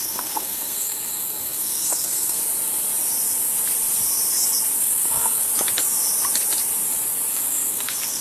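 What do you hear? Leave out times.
Rainforest insect chorus.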